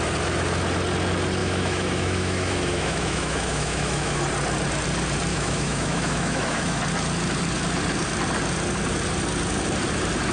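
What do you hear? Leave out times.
Ride aboard a small narrow-gauge sightseeing trolley car: the steady, loud running noise of its wheels on the rails and its drive as it travels along the track.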